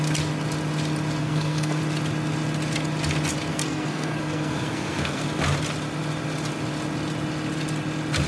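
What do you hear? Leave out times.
John Deere tractor running a PTO-driven 60-inch Titan flail mower that is chopping brush, twigs and leaf litter, with scattered sharp cracks and ticks of debris hitting the flails.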